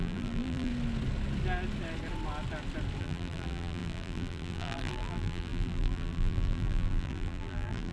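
Car driving on a wet road in the rain, heard from inside the cabin: a steady rumble of engine and tyres with the hiss of rain and spray. Voices talk briefly at times.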